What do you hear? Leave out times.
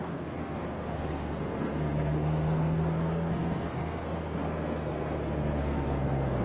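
A single-seater racing car's 1.6 Ford Duratec four-cylinder engine pulling hard on track, heard from on board with wind rushing over the car.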